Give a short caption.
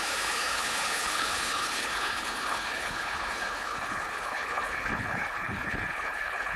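A train passing close by on the track.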